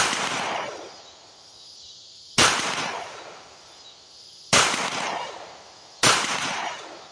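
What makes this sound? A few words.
handgun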